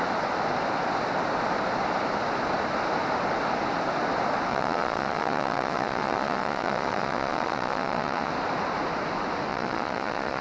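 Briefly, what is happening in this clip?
River water rushing over a weir and churning white beneath a footbridge, the river in strong flow.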